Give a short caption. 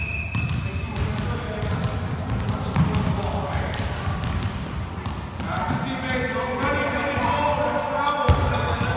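Several basketballs dribbled on a hardwood gym floor, a rapid, irregular patter of bounces, under indistinct voices.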